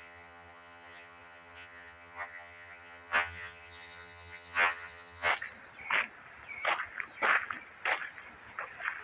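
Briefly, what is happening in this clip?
Footsteps on a sandy dirt path, irregular steps, over a steady high-pitched chorus of insects.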